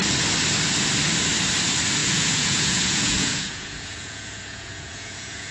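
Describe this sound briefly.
Golden Boat T12 touchless car wash machine jetting high-pressure water onto a car.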